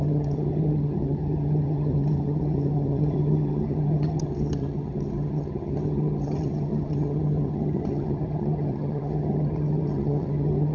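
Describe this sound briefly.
Steady cabin drone of an aircraft in flight: engine and airflow noise with a constant low hum.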